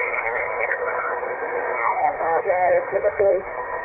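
Kenwood TS-480HX HF transceiver's speaker hissing with band noise, narrow and cut off above the voice range, as the radio is tuned across the 20-meter band. About halfway through, a faint single-sideband voice from a distant station comes up out of the noise, a Route 66 special event station.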